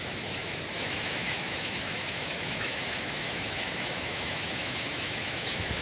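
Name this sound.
rain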